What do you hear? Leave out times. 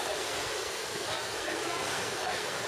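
A steady outdoor rushing noise.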